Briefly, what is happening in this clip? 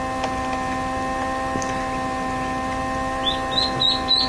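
Indian Runner/Khaki Campbell cross duckling cheeping.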